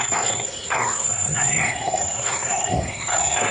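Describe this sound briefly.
Outdoor birdsong and insects: a steady high insect whine runs under scattered bird chirps and short gliding calls.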